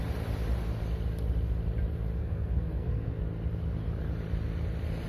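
Steady low rumble with small waves washing onto the shore.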